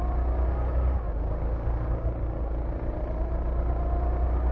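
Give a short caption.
Go-kart engine heard from the driver's seat, running hard with its pitch rising again and again as it accelerates out of corners.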